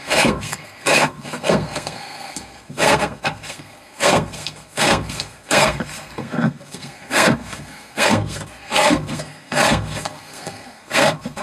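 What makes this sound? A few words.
knife cutting rope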